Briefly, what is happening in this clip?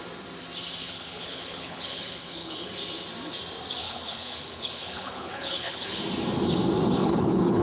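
Small birds chirping over and over in short, high calls.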